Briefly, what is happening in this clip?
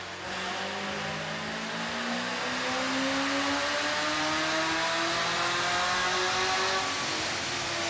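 Supercharged 1990 Ford Mustang V8 making a full-throttle pull on a chassis dyno, its tyres driving the rollers.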